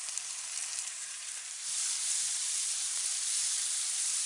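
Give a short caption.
Chopped mushrooms and peppers frying in hot oil in a wok with onion and garlic, stirred with a spatula.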